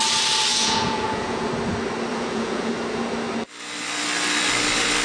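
Abrasive waterjet cutting a metal plate, a steady machine noise with a loud high hiss about a second long near the start. After an abrupt cut, a bench grinder runs with a steady hum.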